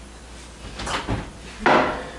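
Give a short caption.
Kitchen oven being opened.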